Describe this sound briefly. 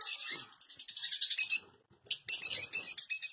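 Caged lovebirds (Fischer's and rosy-faced) chattering in shrill, high-pitched bursts, with a few flutters of wings among them.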